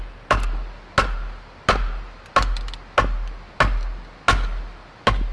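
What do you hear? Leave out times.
Firewood being chopped and split on a wooden stump.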